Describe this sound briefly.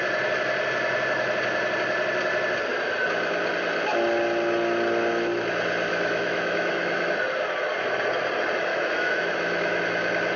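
Radio-controlled Scania 113 model truck driving, with a steady engine-like drone whose pitch rises and falls as it moves.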